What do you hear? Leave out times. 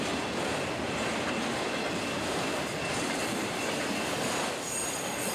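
Autorack freight cars rolling past close by: a steady loud rumble and clatter of steel wheels on rail. A thin, steady high wheel squeal rides above it.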